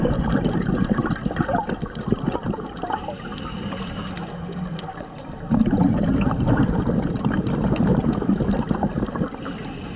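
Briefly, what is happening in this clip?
A scuba diver's exhaled bubbles rushing from the regulator underwater.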